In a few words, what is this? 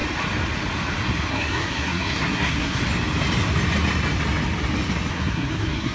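freight train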